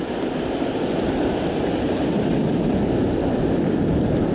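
Steady rush of ocean surf breaking on the beach, mixed with wind rumble on the microphone.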